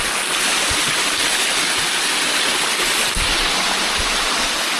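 A small rocky stream splashing over a cascade, a steady rush of running water. A few short knocks sound over it, the loudest about three and a half seconds in.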